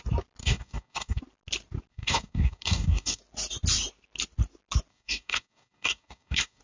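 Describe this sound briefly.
Close-up chewing and crunching of crisp fried onion pakora with rice: irregular sharp crunches and wet clicks of the mouth.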